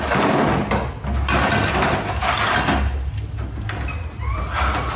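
Baby monkey crying out in a run of harsh, noisy calls, the loudest just after the start, with a few thinner rising calls near the end.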